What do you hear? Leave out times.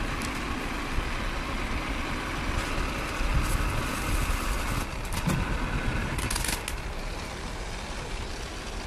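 Cylinder boring machine running steadily while boring out a cylinder of a Tata Ace engine block, with a few sharp metal knocks.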